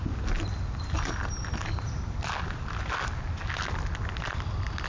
Cass Benton Park, Northville, MI, USA - Cass Benton Park
Starlings, wetland board walk, maple beech tree grove.